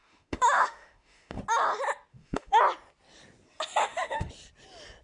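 A child laughing in short breathy bursts, with a few sharp knocks in between.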